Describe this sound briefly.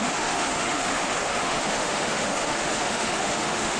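Fast-flowing river rushing over shallow rapids.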